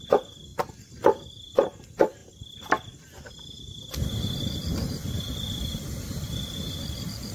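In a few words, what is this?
machete chopping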